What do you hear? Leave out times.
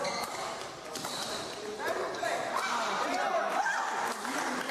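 Badminton play in a large hall: repeated racket hits on shuttlecocks and occasional shoe squeaks on the court floor, over continuous chatter of many voices.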